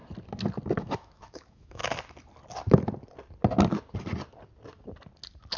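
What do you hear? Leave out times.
Close-miked crunching and chewing of a crisp fried tostada topped with ceviche, irregular crackles with a few louder bites spread through.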